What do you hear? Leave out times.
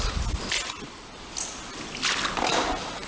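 Boots squelching and sloshing through deep mud and standing water in an irregular run of wet footsteps, the mud sucking the boots in at each step.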